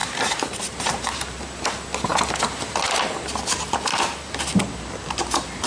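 Folded paper glider being picked up and handled, the paper rustling and crackling in a string of short, irregular crackles and taps.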